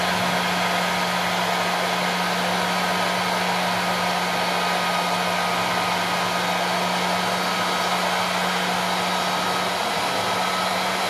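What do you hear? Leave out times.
Bosch electric heat gun running steadily, blowing hot air to shrink heat-shrink tubing over a cable splice: an even rush of air with a steady low hum beneath it.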